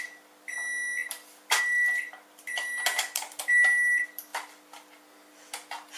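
Microwave oven beeping five times, about once a second, to signal the end of its heating cycle; part of its steady running hum stops just before the first beep. Short clicks and knocks of handling fall between the beeps.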